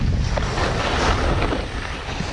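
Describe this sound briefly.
Wind rumbling on the microphone of a skier going downhill, with the hiss of skis on snow swelling and fading with each turn.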